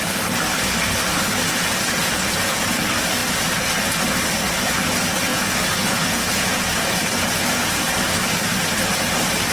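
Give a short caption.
Bathtub filling from its faucet: a steady, unbroken rush of water pouring into shallow bathwater.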